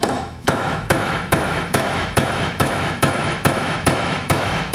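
Ball-peen hammer striking a steel pin punch set on the hub of a Wheel Horse RJ58 tractor's steering wheel, a steady run of twelve metallic blows about two a second, each ringing on until the next. The hammering is meant to drive out the pin that holds the wheel on its shaft.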